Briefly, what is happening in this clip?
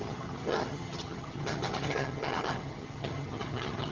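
Computer keyboard keys clicking in several quick bursts of typing with short pauses between, over a faint steady low hum.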